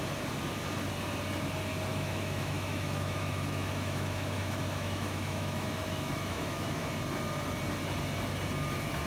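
Roland Rekord single-colour sheetfed offset press running: a steady mechanical hum with a constant whine over it.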